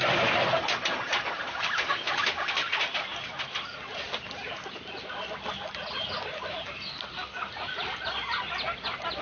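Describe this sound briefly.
Domestic pigeons cooing.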